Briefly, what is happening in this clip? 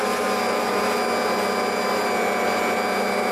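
Ankarsrum stand mixer's motor running at a steady speed with a whine, turning the bowl as it mixes in extra flour to stiffen slightly tacky bread dough.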